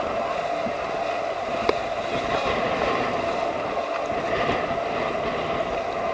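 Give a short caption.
Tour boat's engine running steadily.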